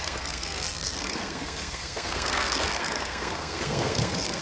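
Fishing reel being cranked with a run of quick clicks while reeling in a hooked fish, over a steady wash of water.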